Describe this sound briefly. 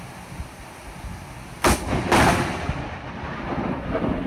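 Close lightning strike.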